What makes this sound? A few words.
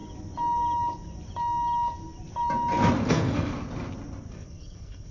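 level crossing alarm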